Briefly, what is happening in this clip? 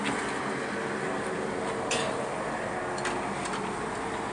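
Small air-cooled engine of a homemade car running steadily, with a few sharp clicks or knocks over it.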